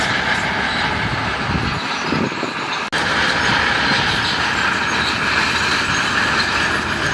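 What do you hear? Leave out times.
Shantui crawler bulldozer on the move, its steel tracks squealing and clanking steadily over the running diesel engine.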